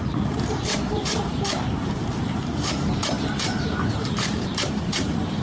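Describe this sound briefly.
Cleaver chopping green onions on a wooden chopping block.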